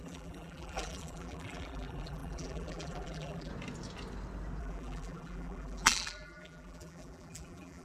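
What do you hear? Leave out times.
Automatic transmission fluid running out of the loosened transmission pan into a drain pan, a steady splashing flow.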